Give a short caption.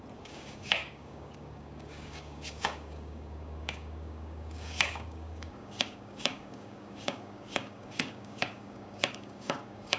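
Kitchen knife slicing Korean radish into matchsticks on a plastic cutting board.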